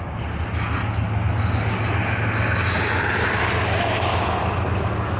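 Freight train of covered hopper cars rolling slowly past: a steady low rumble of steel wheels on rail, with a scraping hiss that swells about halfway through.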